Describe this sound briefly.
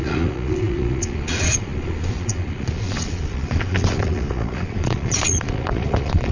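Tiny, very high-pitched squeaks and chirps from baby animals, repeated irregularly.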